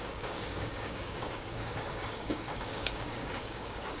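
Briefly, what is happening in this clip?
Scissors snipping at the old starter cord of a chainsaw's recoil starter.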